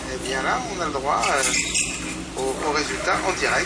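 A voice speaking quietly, over a steady low hum.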